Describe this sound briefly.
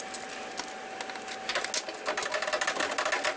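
A screwdriver driving a screw into the expansion-card bracket of a metal PC case: scattered small clicks and scrapes.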